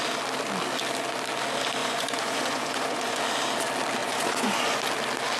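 Steady rain falling on a wet street, a continuous hiss with scattered sharp ticks.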